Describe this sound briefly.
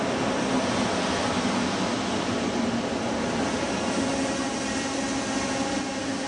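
Electric passenger trains running through a large enclosed station hall: a steady rail rumble with a low hum that drifts slightly up and down in pitch. The trains are a red electric locomotive hauling intercity coaches and a red double-deck regional train.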